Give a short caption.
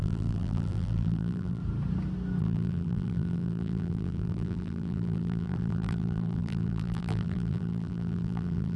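A steady motor hum.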